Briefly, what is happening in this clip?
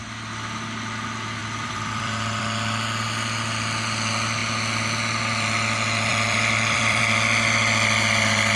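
New Holland T7070 tractor's six-cylinder diesel engine running under load as it drags a land leveller.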